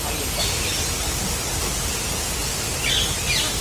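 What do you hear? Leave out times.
Steady outdoor background noise with small birds calling in short, falling chirps, in a few clusters of several calls each.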